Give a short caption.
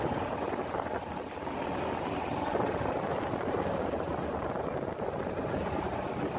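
Yamaha XT660's single-cylinder engine running steadily as the motorcycle rides slowly along a dirt road.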